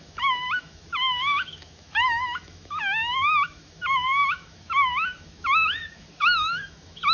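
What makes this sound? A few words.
puppy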